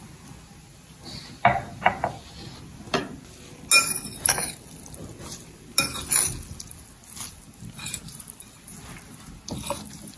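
Metal spoon clinking and scraping against a glass mixing bowl while stirring boiled jackfruit pieces with gram flour: scattered light clinks, the sharpest about four seconds in.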